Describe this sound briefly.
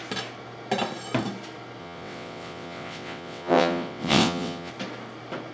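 Dishes and a spoon clinking and clattering at irregular intervals as cat food is dished out, over a steady low hum.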